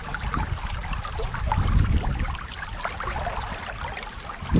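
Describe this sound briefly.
Dunajec river water rushing steadily.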